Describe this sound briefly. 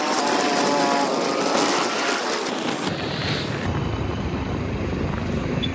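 Wind rushing over the microphone while riding a Hero Splendor motorcycle.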